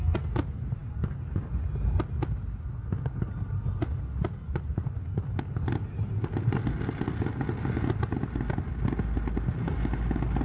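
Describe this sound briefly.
Aerial fireworks display: a dense, continuous barrage of sharp cracks and crackling over a steady low rumble of bursting shells.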